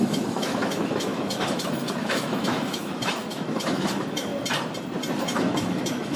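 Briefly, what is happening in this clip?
Loaded container flat wagons of a freight train rolling steadily past, with a continuous rumble and hiss of steel wheels on the rails and dense, irregular clacking of the wheels over the track.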